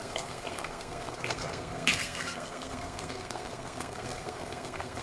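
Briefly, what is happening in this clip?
Tomato seafood pasta sauce simmering softly in a clay pot over the flame, with a steady low bubbling and a few light clicks and soft knocks now and then.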